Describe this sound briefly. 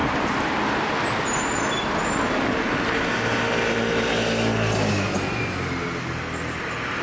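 Yamaha DragStar 250's air-cooled V-twin running through aftermarket American Dreams twin-soul mufflers, idling steadily with a few louder swells.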